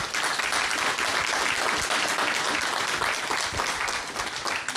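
Audience applauding, many hands clapping densely, dying away near the end.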